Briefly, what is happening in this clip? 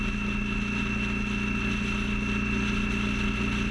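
A vehicle engine running steadily at highway cruising speed, with a constant hum over road and wind noise.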